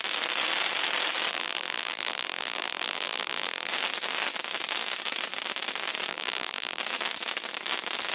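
Hot Flash fountain firework spraying sparks with a loud, steady hiss, thick with rapid crackling from its bursting stars.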